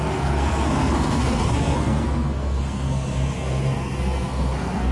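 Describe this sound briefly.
Road traffic passing close by: an ambulance van drives past without its siren.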